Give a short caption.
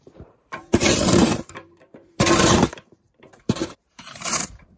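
Axe chopping firewood on a block.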